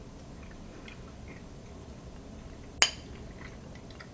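An eating utensil clinking once against a dish: a single sharp clink with a short ring about three seconds in, with a few faint small clicks around it.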